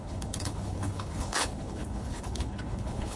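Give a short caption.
Plastic wrap on a bundle of foam insulation boards being handled and opened: scattered crinkles and clicks.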